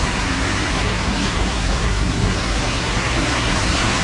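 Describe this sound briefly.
Steady low engine hum from a distant tugboat towing a loaded barge, under a constant wash of wind on the microphone and water noise.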